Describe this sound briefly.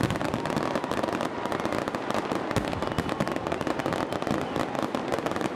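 Aerial fireworks going off continuously, with many shell bursts and crackling overlapping without a pause.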